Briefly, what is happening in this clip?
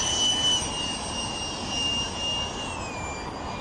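Electric ducted fan of a radio-controlled F-5E model jet, a 64 mm fan, whining as it flies.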